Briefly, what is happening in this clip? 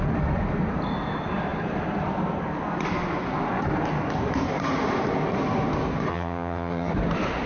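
Background chatter in a sports hall.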